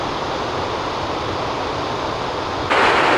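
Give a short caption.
Steady rushing outdoor noise with no distinct events, like wind or running water in open mountain terrain.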